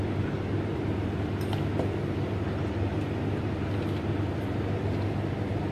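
Steady low machine hum in the room, even in level throughout, with a couple of faint light clicks about one and a half seconds in.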